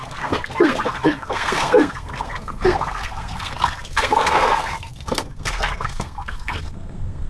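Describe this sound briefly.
Water splashing and sloshing in irregular bursts, over a steady low motor hum.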